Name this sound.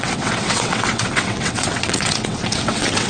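newspaper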